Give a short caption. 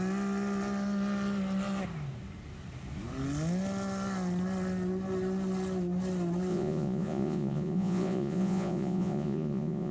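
Off-road vehicle's engine revved hard while churning through a mud pit.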